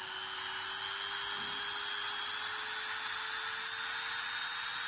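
Dera electric mini grinder (handheld rotary tool) running with no load, its motor whine rising slowly and steadily in pitch as the speed dial is turned up.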